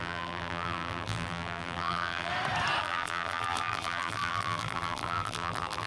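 Indoor volleyball court noise with voices calling; about two seconds in, many voices break into loud shouting and cheering as the point is won, joined by a quick scatter of sharp claps.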